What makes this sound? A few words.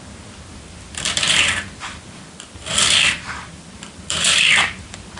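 file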